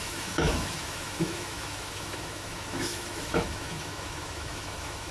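Curry base of onions, tomato and spices sizzling in a stainless steel pot as a wooden spoon stirs it, with a few knocks of the spoon against the pot, the loudest about half a second in.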